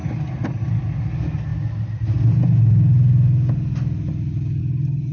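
A motor vehicle engine running steadily, growing louder about two seconds in and easing back about a second later, with a couple of light clicks.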